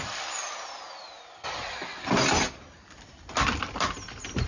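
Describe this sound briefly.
A handheld power tool cutting through a UPVC conservatory frame.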